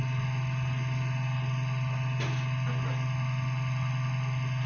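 Desktop computer running, its cooling fans giving a steady hum, with a light click about two and a half seconds in.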